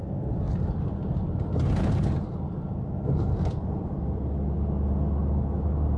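Car interior while driving: a steady low engine and road drone. About two seconds in comes a brief louder noise, a smaller one follows a second and a half later, and from about four seconds a deeper steady engine hum grows stronger.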